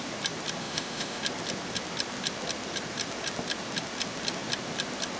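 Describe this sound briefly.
A Smiths mechanical pocket watch over 50 years old, running and ticking in a rapid, even rhythm from its balance wheel and escapement.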